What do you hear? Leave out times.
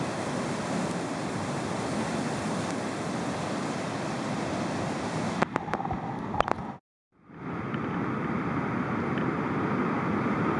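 Steady rush of whitewater from a big river rapid and its breaking wave.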